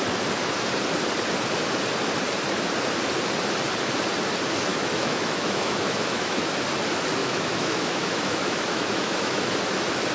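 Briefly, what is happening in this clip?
A low, shallow river running fast over rocks.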